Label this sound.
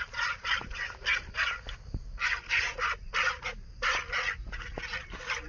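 hand milking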